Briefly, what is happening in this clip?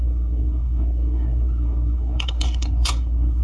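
Scattered light clicks and taps of a small plastic Lego model being handled and set down on a wooden floor.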